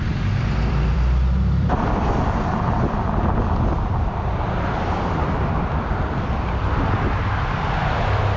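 Vehicle driving along a road: a steady low engine and road rumble with wind and tyre hiss from a roof-mounted microphone, the hiss getting louder about one and a half seconds in.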